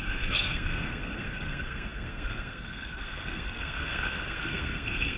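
Wind buffeting the microphone over choppy sea water washing against jetty rocks, a steady noise heaviest in the low end.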